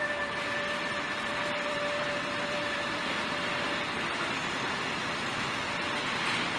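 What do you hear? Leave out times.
Freight train of tank wagons rolling past at speed, a steady, dense rumble of wheels on rail.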